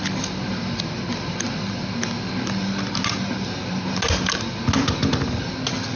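Folded paper slips rustling and crinkling in the hand: a run of small clicks, with a few louder crackles about four and four and a half seconds in.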